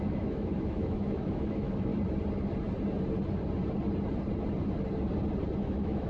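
Combine harvester running steadily as heard from inside its cab while it unloads grain on the go through its auger, a constant drone with a low hum.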